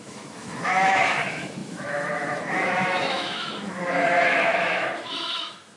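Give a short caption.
A flock of sheep bleating, one wavering call after another with short pauses between them.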